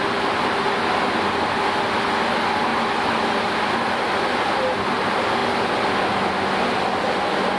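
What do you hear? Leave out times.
Tokyu 8500 series electric train with Hitachi GTO inverter control, running at a steady speed and heard from inside a car. A loud, even rush of wheel and running noise.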